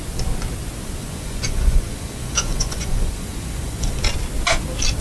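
Hands taking apart a laptop: faint, scattered small clicks and taps of plastic parts, cables and connectors being handled, about eight in all, with the sharpest click a little before the end.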